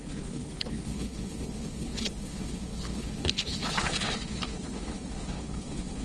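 Steady low hum picked up by the podium microphone in a small briefing room, with faint rustles and a sharp click about three seconds in.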